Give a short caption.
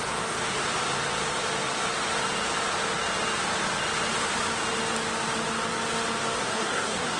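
Combine harvesters at work in a canola crop: engine and threshing machinery running with a steady drone and several held tones.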